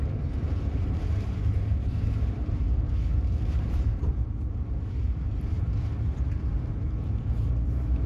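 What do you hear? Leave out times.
Steady low rumble of a car driving on a wet street, heard from inside the cabin: engine and road noise.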